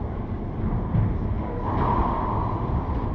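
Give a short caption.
Steady low rumble of the enclosed racquetball court, with a few sharp racquetball hits or bounces that ring off the walls.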